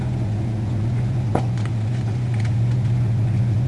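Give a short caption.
Vehicle engines idling steadily.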